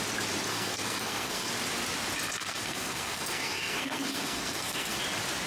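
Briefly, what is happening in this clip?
Water splashing and dripping as hands swish and rub green peppercorns in a clay pot of water: an even watery wash with scattered small splashes and drips.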